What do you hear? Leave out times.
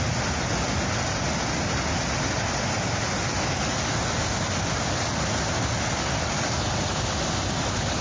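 River water pouring over a low weir and churning into whitewater below: a steady, even rush.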